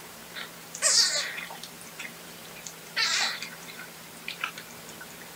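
A cat mewing twice, faint short high calls about two seconds apart.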